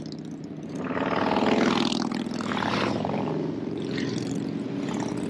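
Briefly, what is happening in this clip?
A string of motorcycles riding past one after another, engine sound swelling and fading as each goes by.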